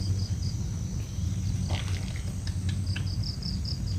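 An insect chirping in short high pulses, about four a second, stopping and starting again partway through, with a few faint clicks near the middle.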